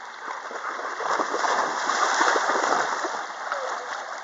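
Water splashing and churning as dogs swim and paddle through a pond, swelling about half a second in and easing off near the end.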